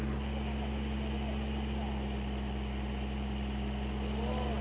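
Kubota KALWEY KR220 combine harvester's engine running steadily, a constant low hum close to the machine.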